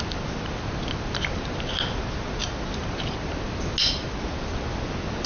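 Metal spoon stirring a thick mix of olive oil, honey and cinnamon in a small glass: faint scrapes and ticks, with two clear clinks of the spoon against the glass, one about one and a half seconds in and a louder one about three and a half seconds in.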